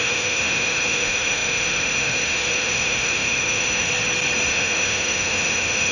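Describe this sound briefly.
Worx corded mini circular saw running at full speed with a steady high whine as a wooden block is fed into its blade; the pitch holds without dropping, with no sign of bogging down.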